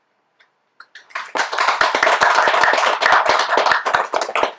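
A small audience clapping after a poem reading. It starts about a second in and dies away at the end.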